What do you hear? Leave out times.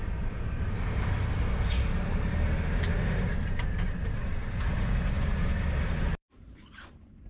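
Mack semi-truck's diesel engine running and road noise heard inside the cab as the truck drives, with a few faint clicks.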